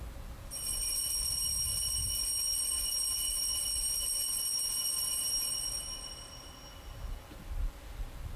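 Altar bell struck once at the elevation of the consecrated host, ringing with several high, clear tones that fade away slowly over about six seconds.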